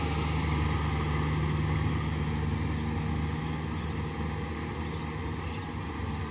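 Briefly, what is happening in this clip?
Kubota M6040 SU tractor's four-cylinder diesel engine running steadily under load while it cultivates a flooded rice paddy.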